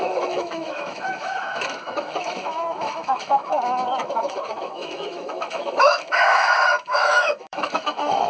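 Thai game rooster crowing once, loudly, about a second long, near two-thirds of the way through. Before it, chickens make a run of short wavering clucks and calls.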